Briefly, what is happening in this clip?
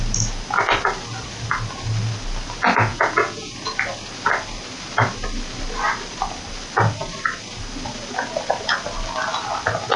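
Scattered light clicks, taps and rustles of hands handling small screws and a screwdriver on a laptop's bottom case.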